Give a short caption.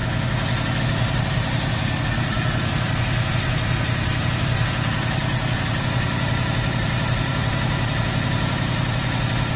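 Fox Body Mustang V8 idling steadily, its drive belt and alternator pulley spinning, with the idle held by a newly fitted GM-style four-wire stepper idle air control valve.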